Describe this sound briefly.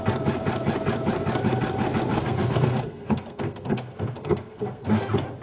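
BP1530L embroidery machine: a few clicks and taps while the thread is set at the needle.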